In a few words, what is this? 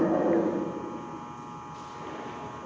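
voices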